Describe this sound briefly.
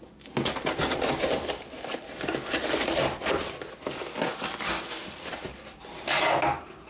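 Cardboard shipping box being cut open with a folding pocket knife: the blade slicing through tape, cardboard scraping and rubbing, and the flaps pulled open, in irregular spells with short pauses between.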